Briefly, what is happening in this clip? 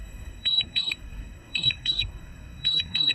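DJI Mini 2 return-to-home alert.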